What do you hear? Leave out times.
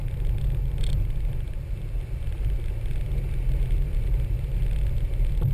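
Toyota Land Cruiser 80-series driving on a trail: a steady low rumble with scattered knocks and rattles.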